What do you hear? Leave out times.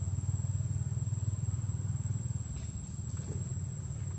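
Outdoor ambience: a steady, unbroken high-pitched insect drone over a low steady rumble, with a few faint ticks.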